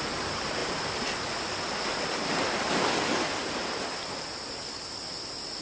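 Ocean surf: waves washing in a steady rush that swells to a peak about halfway through and then subsides. A steady high-pitched tone sits over it throughout.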